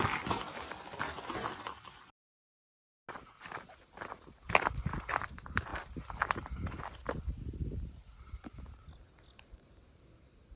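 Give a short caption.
Footsteps crunching and clicking over gravel and loose rock.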